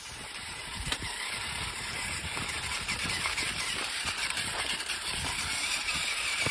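Radio-controlled rock crawler's electric motor and gearbox whining steadily as the truck crawls, with scattered low bumps throughout. It gets louder about a second in.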